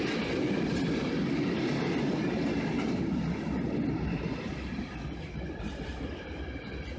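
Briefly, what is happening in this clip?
Freight train of tank wagons passing close at speed: wheels rumbling and clattering over the rail joints, the noise swelling and easing as the wagons go by. A high wheel squeal comes and goes over the rumble.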